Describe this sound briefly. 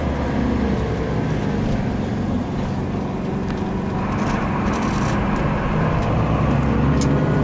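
Tour coach heard from inside the passenger cabin: a steady engine hum and road noise while the coach drives along.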